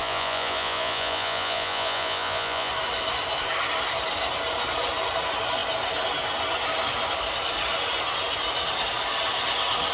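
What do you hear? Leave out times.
Model train running: the steady mechanical whir and clatter of a model diesel locomotive's geared drive and a string of coal hoppers rolling over the track.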